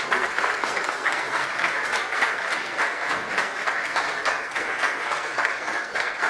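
Audience applauding: a dense patter of many hands clapping that starts to die away near the end.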